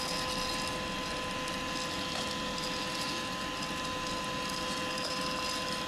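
Steady faint electrical hum with two even tones, with a few soft clicks scattered through it.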